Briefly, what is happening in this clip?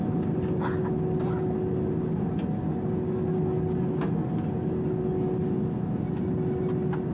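Airbus A320 cabin noise while taxiing: the engines at idle give a steady rumble with a constant hum, with a few faint clicks and rattles in the cabin.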